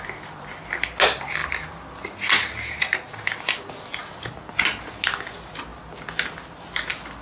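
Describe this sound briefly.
A printed sheet of paper being folded and creased by hand into a paper aeroplane.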